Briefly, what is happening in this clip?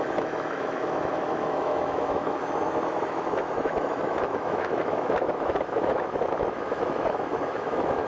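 Yamaha Kodiak 450 ATV's single-cylinder four-stroke engine running steadily under way, with tyres on gravel.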